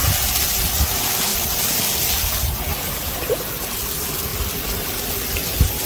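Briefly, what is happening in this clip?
Water trickling and sloshing in a galvanized metal stock tank with a spotted hyena bathing in it, over a steady low rumble.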